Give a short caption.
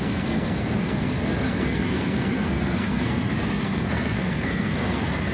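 4ES5K "Ermak" electric freight locomotive sounding its horn as it approaches and passes, the crew's greeting.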